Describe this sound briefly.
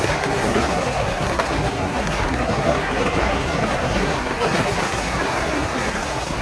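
Passenger train running steadily along electrified double track, heard from beside the coach: a continuous rumble and rush of wheels on rail.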